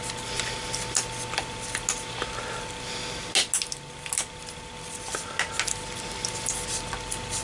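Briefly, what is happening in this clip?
Scattered short, sharp clicks and taps from an iPhone 6's screen assembly being seated into its housing and handled with a small screwdriver.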